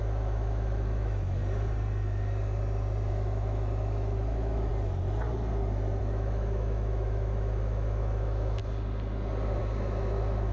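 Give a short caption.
Broderson IC-35 carry deck crane's engine running at a steady speed with a constant hum, powering the crane's hydraulics.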